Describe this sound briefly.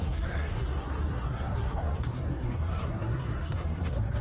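Wading birds calling at a nesting colony: short, wavering calls and scattered clicks over a steady low rumble.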